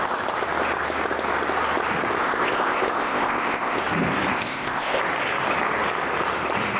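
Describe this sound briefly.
Audience applauding.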